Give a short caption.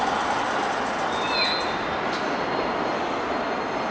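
JR West 225 series 5000-subseries electric train starting to pull out of the station.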